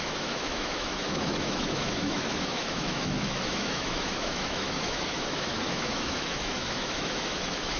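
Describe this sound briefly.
Steady rain falling, with low rumbles of thunder that swell and fade several times.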